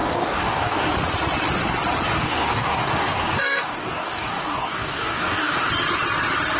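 Steady engine and road noise of moving vehicles, with one short horn toot about three seconds in.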